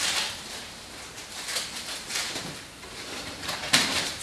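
Kitchen knife slicing cherry tomatoes in half on a wooden cutting board, with soft cuts and a quick run of sharp taps of the blade on the board near the end.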